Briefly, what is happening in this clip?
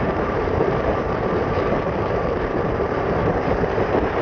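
Wind blowing across a phone's microphone: a loud, steady rushing noise that rises and falls in gusts.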